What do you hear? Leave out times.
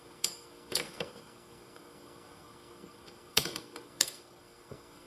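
Steel action parts of a Winchester 1873 lever-action rifle clicking and clinking as they are handled and worked into line for the axis screw.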